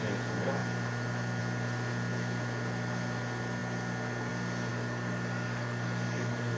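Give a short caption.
Steady electrical hum inside a Seoul Metro 2000-series subway car standing at a station.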